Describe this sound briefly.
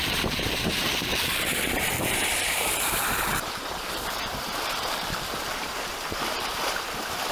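Water rushing and splashing along the hull of a Sunstar 28 sailboat under way, with wind buffeting the microphone.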